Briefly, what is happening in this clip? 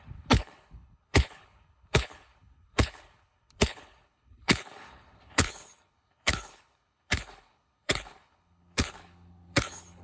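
Stainless Ruger MKII .22 LR semi-automatic pistol firing.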